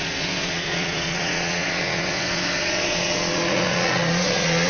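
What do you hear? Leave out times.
Two-wheel-drive pulling truck's engine running hard at high revs as it drags a weight-transfer sled down a dirt track.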